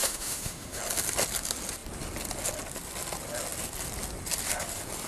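Clear plastic wrapping crinkling and rustling with many small crackles as it is handled and pulled off a motorcycle visor.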